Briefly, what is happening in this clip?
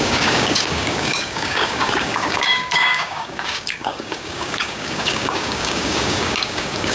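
Chopsticks clicking and tapping against ceramic bowls and plates, with chewing, throughout a meal.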